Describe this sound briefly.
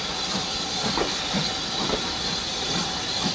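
BR Standard Class 4 2-6-4 tank steam locomotive 80080 pulling away with a train of carriages.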